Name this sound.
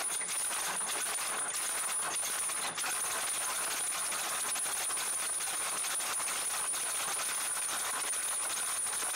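machine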